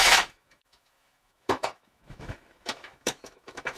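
A short loud rush of noise at the start, then a scatter of light clicks and knocks: tools and the cast transmission case being handled on a workbench as the case is turned over.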